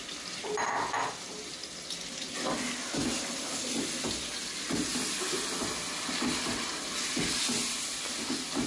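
A metal spoon stirring green peas through tomato masala frying in a metal pot, knocking and scraping against the pot with the masala sizzling, as the peas are fried in the masala. Two sharp clinks come about a second in.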